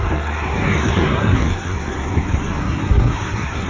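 Wind buffeting the phone's microphone, with a low irregular rumble.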